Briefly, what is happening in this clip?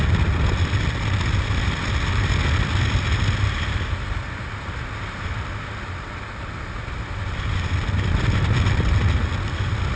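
Wind buffeting the microphone of a camera on a paraglider in flight.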